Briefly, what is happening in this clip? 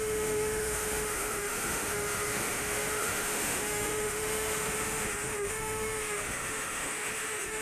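Heavy dump truck's diesel engine running with a steady whining drone.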